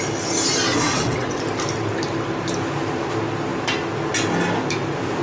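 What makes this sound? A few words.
frying oil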